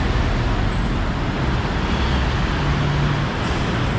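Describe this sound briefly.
Steady urban traffic ambience, a continuous low rumble of road noise.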